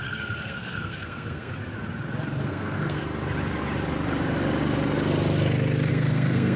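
Small electric motor and gearbox of a WPL D12 mini RC truck whining steadily. From about two and a half seconds in, a low engine sound grows steadily louder and is loudest near the end.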